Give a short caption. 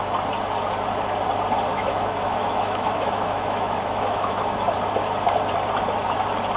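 Hoover A8506 washer-dryer taking in water for a cotton rinse: a steady rush of water filling the drum, with a low hum underneath.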